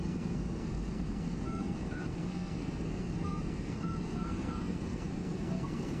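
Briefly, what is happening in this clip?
Seoul Subway Line 2 train car running steadily on the elevated track, heard from inside the car as it pulls into a station: a constant low rumble.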